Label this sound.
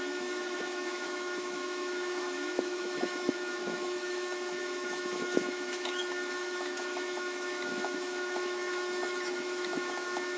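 machine hum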